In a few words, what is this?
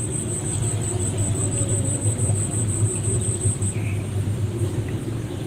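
insect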